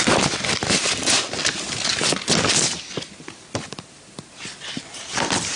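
Paper envelope and its contents being handled and pulled open, rustling and crinkling in short bursts, with a quieter stretch in the middle and more rustling near the end.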